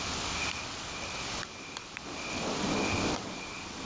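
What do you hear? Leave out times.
Steady rush of rain and wind in a storm.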